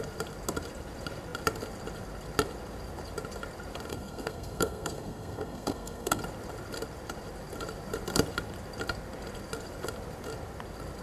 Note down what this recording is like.
Rain droppings in the walled-in gutter as heard inside the house, close to the flor